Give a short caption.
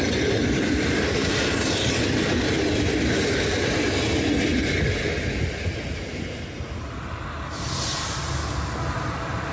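Passenger train coaches rolling past at a station.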